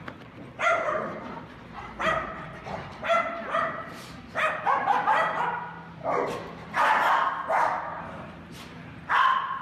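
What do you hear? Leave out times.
Dogs barking over and over in short, irregular bursts, with a faint steady low hum beneath.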